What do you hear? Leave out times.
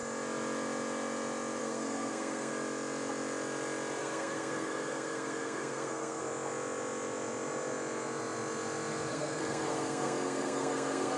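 Potain MCT88 tower crane's electric drive motors whining in steady, layered tones, heard from the operator's cab while it lifts and slews a load.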